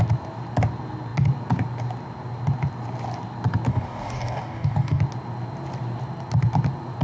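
Typing on a computer keyboard: irregular keystrokes, single and in short quick runs with pauses between, as a barcode number is entered.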